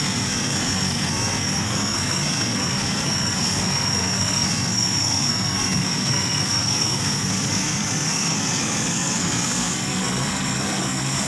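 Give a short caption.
Lockheed C-130H Hercules taxiing, its four Allison T56 turboprop engines running steadily: a low propeller drone under a high turbine whine.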